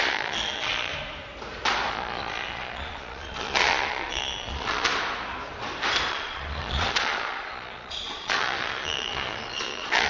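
Squash rally: the ball cracks off the rackets and walls every one to two seconds, each strike echoing around the court, with short squeaks of court shoes on the wooden floor between shots.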